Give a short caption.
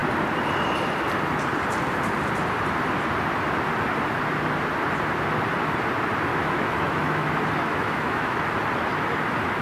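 A steady roar of road traffic, with faint, indistinct voices of players calling across the field.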